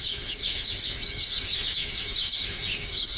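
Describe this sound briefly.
A flock of house sparrows chirping together in a roost tree, a dense, unbroken chorus of many overlapping chirps. This is the communal chirping of sparrows settling in to roost for the evening.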